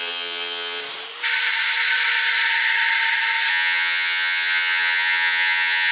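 Drill press running and drilling a hole through steel angle iron: a steady motor whine with the hiss of the bit cutting, stepping up to a louder, even level about one and a half seconds in.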